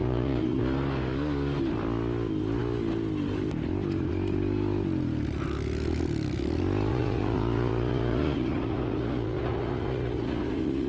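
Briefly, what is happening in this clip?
Kawasaki KLX pit bike's single-cylinder four-stroke engine, heard from on the bike, revving up and down continuously as it is ridden through the turns of a dirt track.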